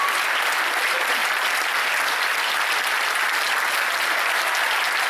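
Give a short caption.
A large audience applauding.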